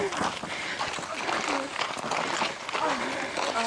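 Several people talking at a distance, with footsteps on a gravel track.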